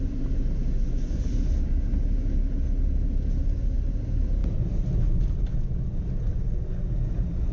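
Steady, loud rumble of a car being driven, with engine and road noise heard from inside the cabin.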